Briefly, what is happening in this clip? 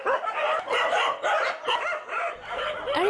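A group of dogs barking and yipping over one another, with many short overlapping calls.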